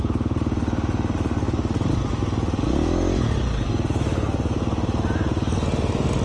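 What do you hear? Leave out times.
Dirt bike engine running hard along a trail, heard close up from the rider's helmet camera, the revs dropping and rising again a few times as the rider works the throttle.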